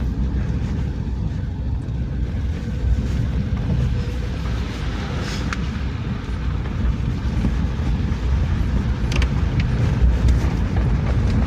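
Steady low rumble of a vehicle driving over a rough, muddy unpaved road, heard from inside the cabin, with a few brief knocks and rattles.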